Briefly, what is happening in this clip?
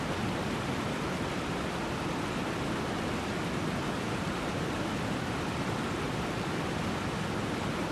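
Water of a small waterfall cascading over rocks, a steady, unbroken rush.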